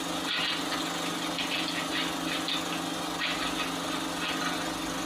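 16mm film projector running with a steady mechanical hum, with a few short sharp ticks and crackles coming through now and then.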